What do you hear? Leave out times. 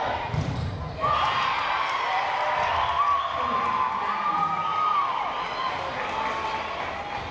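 Sound of an indoor volleyball match echoing in a gym: a ball bouncing and being hit on the hardwood court, with a few sharp knocks among the voices of players and spectators.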